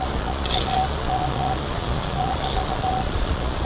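Police scanner radio hiss in a gap between transmissions, with a faint thin tone beeping on and off in short, uneven dashes and a soft high chirp every couple of seconds.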